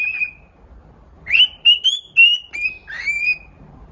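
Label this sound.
cockatiel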